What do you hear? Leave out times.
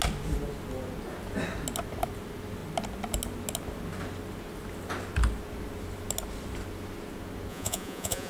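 Scattered clicks of a computer keyboard and mouse, singly and in quick little clusters.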